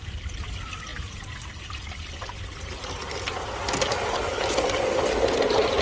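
LGB G-scale Corpet-Louvet 0-6-0 model locomotive and two coaches rolling past on garden-railway track: a rattling, clicking run of wheels and motor that grows louder from about three seconds in as the train passes close, then eases off near the end.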